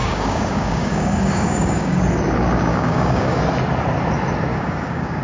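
Freeway traffic passing: a steady rush of tyres and engines with a low engine hum beneath, swelling a little about a second in.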